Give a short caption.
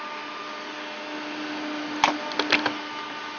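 NZXT FX-140LB 140 mm case fan running steadily: an airflow hiss with thin, steady motor tones.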